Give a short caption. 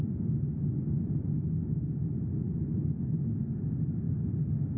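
Boeing 787 Dreamliner cabin noise at a window seat in flight: a steady, deep rumble of engines and airflow.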